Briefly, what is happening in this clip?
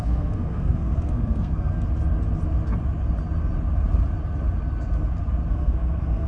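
Steady low cabin rumble inside an Airbus A380-841 taxiing after landing, with faint steady tones above the rumble.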